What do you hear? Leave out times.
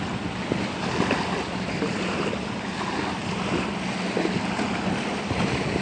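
Small waves lapping and washing onto a sandy, rocky river shore, with wind on the microphone. A steady low hum runs underneath.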